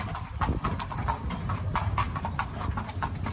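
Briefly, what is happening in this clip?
Horse's hooves clip-clopping steadily as it pulls a carriage, with a continuous low rumble under the hoofbeats.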